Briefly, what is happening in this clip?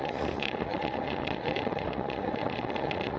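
Steady wind rush buffeting a Garmin VIRB action camera's microphone, mixed with tyre and road noise from a bicycle riding on tarmac at about 21 mph.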